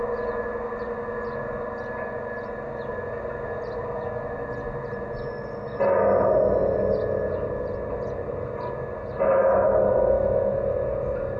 Athen, Flisvos Trokantero, tram station - tram pole singing
tram pole at Trokantero station
(Sony PCM D50, DIY stereo contact mics)